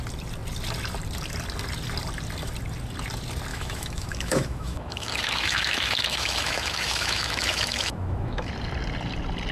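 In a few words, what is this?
pouring liquid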